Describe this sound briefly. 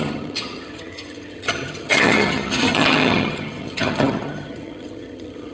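Ceramic catalytic-converter insert being pushed and slid into its steel shell by hand, scraping and grating in several irregular bursts.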